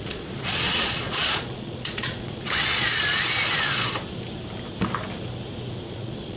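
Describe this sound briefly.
Ryobi cordless drill driving a screw into an RC car's gearbox.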